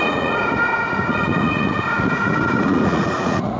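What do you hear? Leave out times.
German fire engines' two-tone sirens (Martinshorn) alternating between two pitches over diesel truck engine noise.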